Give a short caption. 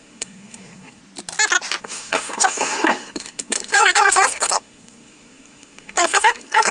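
A man's voice in several short wordless bursts, muttering or humming under his breath.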